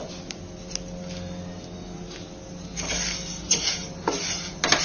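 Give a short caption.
Niger seeds dry-roasting in a nonstick pan, stirred with a wooden spatula: dry rustling and scraping in bursts, with small crackling pops from the roasting seeds.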